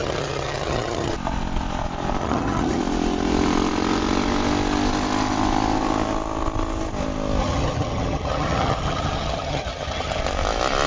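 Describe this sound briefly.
Honda Chaly minibike with a star-shaped exhaust pipe being ridden, its small engine note repeatedly rising and falling as it revs up and eases off.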